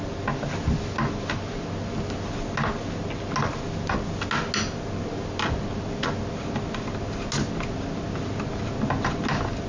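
Hand screwdriver clicking and ticking against a small motherboard mounting screw as it is turned into a case standoff: about a dozen sharp, irregular clicks. The screw is having a hard time going in.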